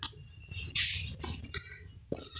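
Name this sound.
plastic sleeve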